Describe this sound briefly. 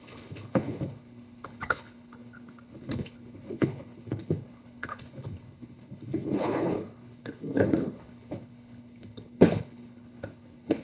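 Small clicks, taps and scrapes of screws, a screwdriver and drone frame parts handled on a tabletop as screws are run through the frame arm and brace into a brushless motor, with a few louder rattles of the parts being moved.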